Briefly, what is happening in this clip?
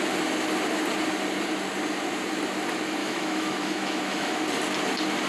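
Steady drone of a commercial kitchen's ventilation and extraction hood.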